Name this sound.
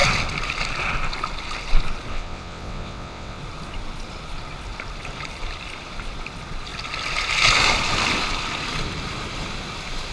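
sea waves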